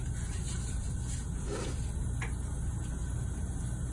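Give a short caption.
Fingernails being scrubbed with a nail brush at a sink: bristles rasping in quick repeated strokes.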